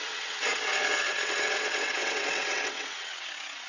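Corded jigsaw sawing through the sheet-steel side panel of a VW T25 van, cutting the opening for a mains hook-up socket. About three seconds in it is switched off, and the motor winds down with a falling whine.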